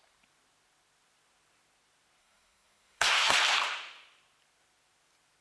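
Two .22 sport pistol shots about a third of a second apart, a little over three seconds in, echoing loudly through the indoor range hall for nearly a second: each finalist firing her third shot.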